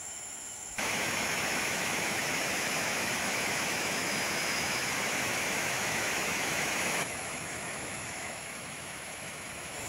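Steady rush of flowing water, a stream or small waterfall, that cuts in abruptly about half a second in and cuts off just as abruptly about six and a half seconds in.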